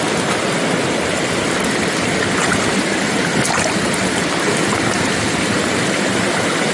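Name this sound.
stream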